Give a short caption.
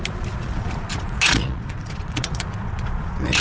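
Cordless impact driver taking out the last bolts of a truck differential cover in several short bursts, after some light metallic clicks and one sharp clank.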